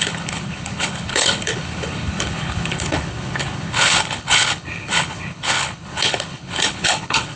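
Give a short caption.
Thin plastic mineral-water bottle packed with sand being gripped and turned in the hands: irregular sharp clicks and a brief crinkle of the plastic, some clicks in quick pairs.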